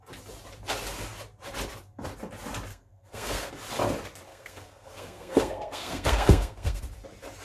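Bike packaging being handled and pulled away: a string of rustles and scrapes, with a sharp knock about six seconds in.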